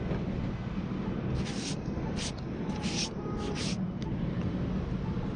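Steady low hum of street traffic. In the middle of it come five or so short, scratchy rubbing bursts: rain being wiped off the action camera's lens.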